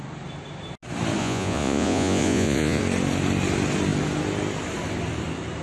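Motorbike engines on a street; after a cut about half a second in, a louder engine passes close by, peaking and then easing off.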